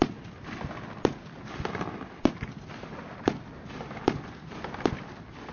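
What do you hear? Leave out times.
Fireworks display.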